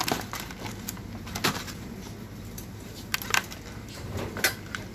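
Rigid clear plastic blister packaging around a wire barbecue grill basket clicking and crackling as it is picked up and handled, in irregular sharp clicks over a steady low hum.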